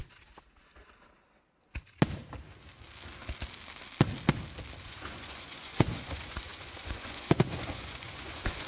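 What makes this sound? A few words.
fireworks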